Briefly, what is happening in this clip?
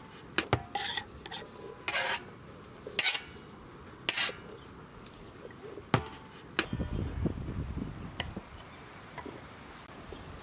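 Kitchen knife cutting and scraping bell pepper on a wooden chopping board: scattered sharp knocks of the blade and rasping strokes as diced pieces are pushed across the board. Insects chirp in a fast, steady repeating pattern throughout.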